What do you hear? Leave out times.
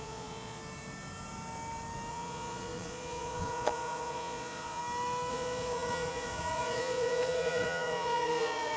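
Radio-controlled model airplane's motor and propeller whining steadily in flight.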